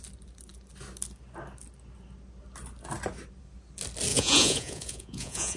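Jewelry and its packing being handled: a few light clicks and taps, then louder rustling from about three and a half seconds in.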